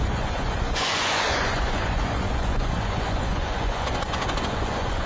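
Sustained rapid automatic gunfire: a loud, continuous, dense rattle of shots, growing sharper about a second in.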